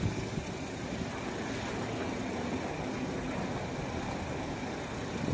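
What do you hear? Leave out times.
Steady mechanical running noise at a self-service car wash bay, with uneven low rustle as a car is scrubbed with the foam brush.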